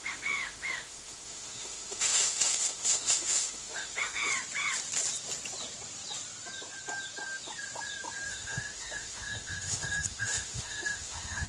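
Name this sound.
rooster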